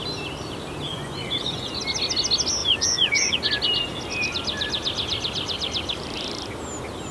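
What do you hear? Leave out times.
Several songbirds singing over a steady outdoor hiss.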